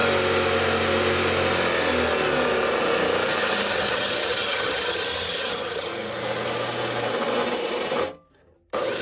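Metal chop saw cutting through perforated square steel tubing, the disc grinding through the steel and throwing sparks. The sound cuts out for about half a second around eight seconds in, resumes, and stops near the end.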